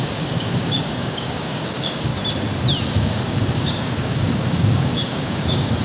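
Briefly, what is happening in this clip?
Hillside forest ambience: a steady, high insect drone.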